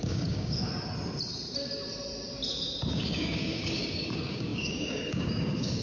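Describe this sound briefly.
Indoor basketball game: the ball bouncing on the wooden court, with sneakers squeaking in short high squeals and players calling out, all echoing around the sports hall.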